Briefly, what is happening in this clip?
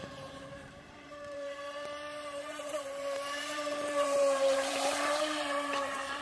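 Feilun FT012 RC racing boat's brushless motor whining at speed.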